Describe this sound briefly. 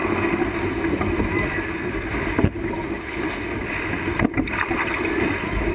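Sailboat driving hard through rough seas: a loud, constant rush of water and spray along the hull and over the deck, with wind buffeting the microphone and scattered short slaps of waves and spray striking the boat.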